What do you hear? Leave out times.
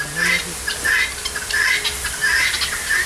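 Helmeted guineafowl calling.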